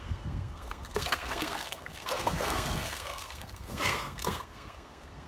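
River water splashing and sloshing as a person ducks under and comes back up, in two spells of splashing.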